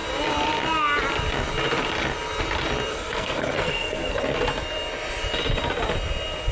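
Electric hand mixer running as it beats butter in a bowl, its motor whining steadily while the beaters clatter against the bowl in quick irregular clicks.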